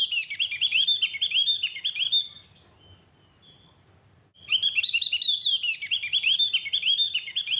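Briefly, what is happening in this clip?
Javan grey-throated white-eye (opior jawa) singing.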